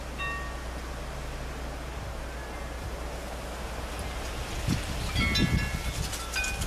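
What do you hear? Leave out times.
Wind chimes ringing: scattered single notes at many different pitches, struck at irregular moments.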